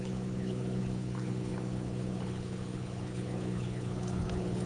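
A steady low motor hum, like an engine running nearby, with a few faint scattered hoof thuds in soft arena dirt.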